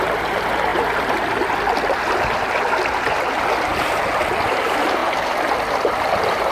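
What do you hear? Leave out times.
Shallow woodland brook rippling over stones and debris: a steady, even babble of running water.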